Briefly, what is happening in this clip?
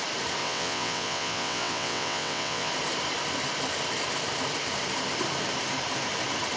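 3D printer running mid-print: a steady whirring hiss from its fans and motors, with a few faint steady tones.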